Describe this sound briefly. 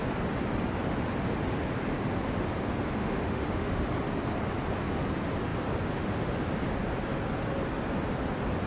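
Steady rushing of falling water from a waterfall, an even wash of noise.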